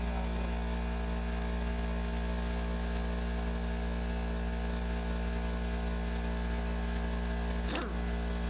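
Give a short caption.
Impact wrench hammering a nut tight on a Dana Model 18 transfer case in two bursts.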